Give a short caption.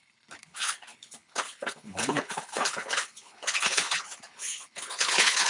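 Hands working at a hard-to-open plastic toy package.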